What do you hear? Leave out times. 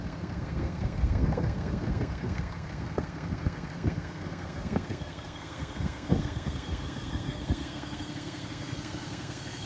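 A Dodge Ram 2500's 6.7-litre Cummins turbo-diesel engine idling steadily, with irregular rumbles of wind on the microphone.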